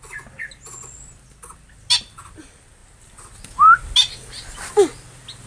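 Aviary birds calling: short chirps, a rising call about three and a half seconds in and a falling call soon after, with two sharp, loud sounds about one and a half and three and a half seconds in.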